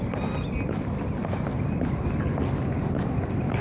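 Footsteps on a concrete sidewalk at a steady walking pace, about two steps a second, each a short faint tap over low background noise.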